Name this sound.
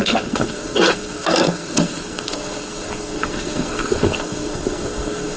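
projector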